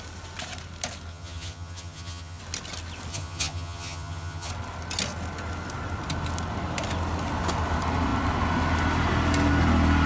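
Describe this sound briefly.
A motor vehicle passes.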